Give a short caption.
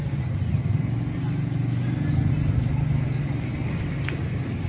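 Steady low hum of a motor vehicle engine running.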